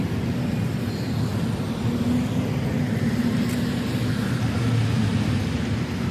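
Road traffic: cars driving past on a city road, a steady low rumble that cuts off suddenly near the end.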